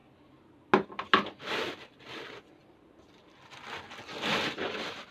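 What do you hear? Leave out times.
Plastic packaging being opened.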